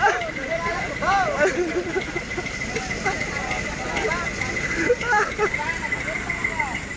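Several people talking and laughing casually over the steady low running of a truck engine, with a thin, steady high tone above it.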